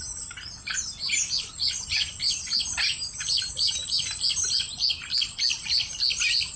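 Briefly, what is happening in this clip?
Yellow bittern chicks calling in the nest.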